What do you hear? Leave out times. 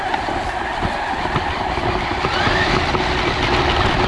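RC car driving over grass, heard from a camera riding on it: the motor and gears whine, rising and falling in pitch with speed, over a steady rumble of the chassis and tyres on the grass.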